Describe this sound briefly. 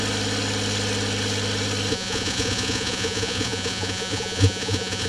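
Diesel engine of an old John Deere tractor running steadily at high speed under a dyno power test, its note slowly sagging in pitch as it is loaded.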